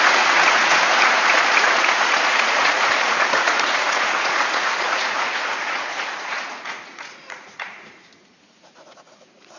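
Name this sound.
applause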